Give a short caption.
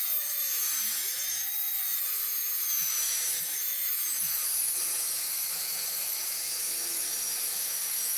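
Angle grinder running under load, its disc grinding the steel of a chainsaw guide bar. The motor gives a steady whine over a hissing rasp of abrasive on steel, and the pitch dips a little and recovers as pressure on the disc changes.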